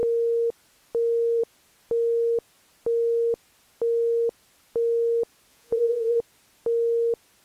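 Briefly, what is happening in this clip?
Isochronic tone.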